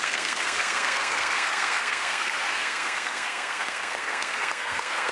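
Live audience applauding after a stage performance: dense, steady clapping.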